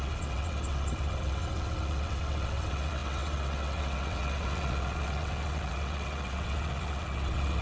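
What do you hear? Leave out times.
Heavy diesel engine running steadily at an even, low speed, with a faint steady whine above it.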